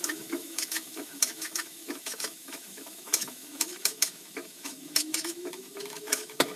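Food frying in hot oil, crackling with sharp, irregular pops, over a faint wavering tone.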